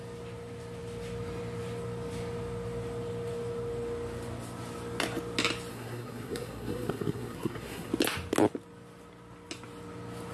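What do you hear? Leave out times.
Cookware handling on a gas stove: scattered sharp knocks and clicks of metal pots.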